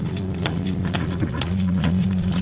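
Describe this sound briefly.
Scattered small metallic clicks and taps as a clutch slave cylinder and its mounting bolts are fitted by hand to the transmission, over a steady low hum.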